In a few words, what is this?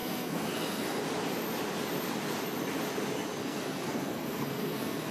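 freight train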